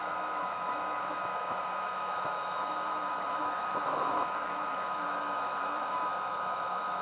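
Ikier 70-watt diode laser engraver running: a steady fan-like rush with a constant high whine. Short low hums come and go as the laser head moves over the plywood.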